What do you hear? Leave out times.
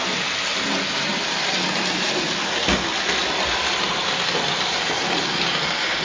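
N scale model steam locomotive running along sectional track on 9-volt battery power: a steady whir of its small electric motor and the running noise of its wheels on the rails.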